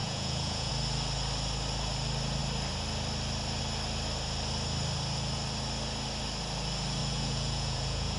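Pressure washer rinsing a house's siding: a steady hiss of water spraying from the wand over the even drone of the running machine.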